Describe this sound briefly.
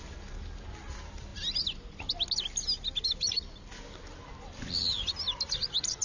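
European goldfinch singing: rapid runs of high, twittering, sweeping notes.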